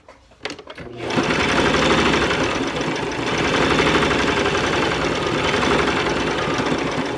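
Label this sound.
sewing machine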